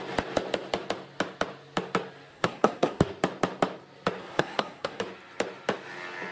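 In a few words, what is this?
wooden mallet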